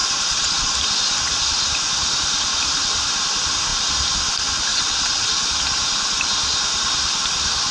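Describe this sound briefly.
Waterfall and stream water rushing steadily.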